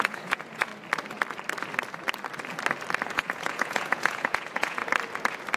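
Audience applauding, with many sharp individual claps close by over the general clapping of the crowd; it picks up at the start and keeps going steadily.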